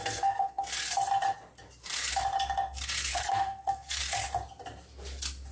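Crinkling and rustling in four or five bursts of about a second each, with a faint squeak inside them, from onions being handled and their dry skins peeled.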